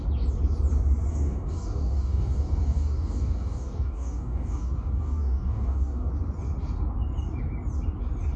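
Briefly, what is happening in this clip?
Birds chirping: many short, quick, falling calls, one after another, over a steady low rumble.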